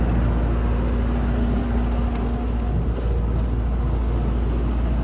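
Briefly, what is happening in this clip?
Engine running steadily: a constant low rumble with a steady hum over it, with no change for the whole stretch.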